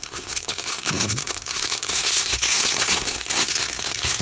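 Clear plastic bag crinkling and crumpling as it is worked off a cardboard figure box by hand, busier and louder from about halfway through. A brief vocal sound comes about a second in and again at the very end.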